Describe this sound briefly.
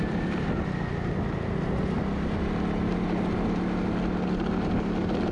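Road traffic: vehicle engines running steadily under a haze of road noise, the sound shifting abruptly several times.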